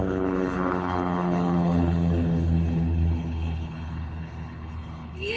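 Small propeller airplane flying past, its engine drone sliding steadily down in pitch and fading as it moves away.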